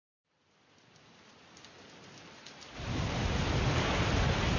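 After a moment of silence, steady rain fades in. About two and a half seconds in it turns heavy, with a low rumble of thunder underneath.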